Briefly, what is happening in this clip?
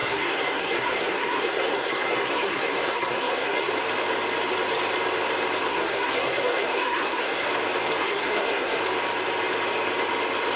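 Drill press running steadily, its bit cutting into the brass parts of a Hart-Parr tractor carburettor's throttle bore.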